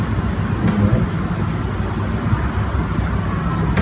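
Steady low rumble of classroom background noise, with no speech and no distinct events.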